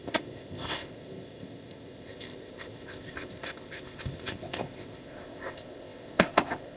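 Kitchen knife sawing through a sandwich on a plastic cutting board: soft rasping strokes with many quick fine crackles, then two sharp knocks about six seconds in.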